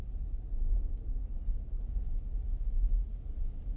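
Steady low rumble of a car driving slowly, heard from inside the cabin: engine and tyre noise on a wet, icy street.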